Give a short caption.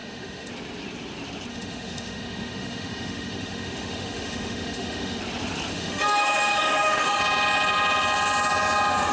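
First an engine idling with a steady fast beat.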